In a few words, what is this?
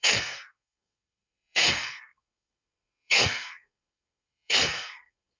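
breathing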